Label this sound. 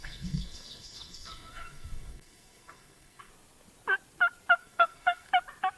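wild turkey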